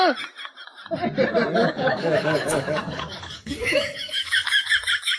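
A quick falling swoop, then a couple of seconds of laughter.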